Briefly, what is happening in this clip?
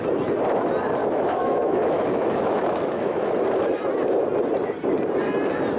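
Ambient sound from a lacrosse field during a stoppage: a steady murmur of many distant voices from players, benches and spectators.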